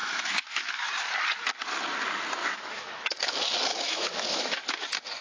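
Skateboard wheels rolling over rough concrete, with several sharp clacks of the board hitting the ground or the concrete ledge.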